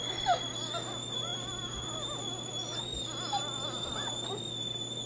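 A stovetop kettle whistles in one steady high tone. Over it come faint, short squeaks and whimpers from 6-day-old Portuguese water dog puppies.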